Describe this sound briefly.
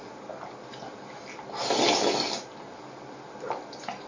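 A person slurping rich ramen broth straight from the bowl.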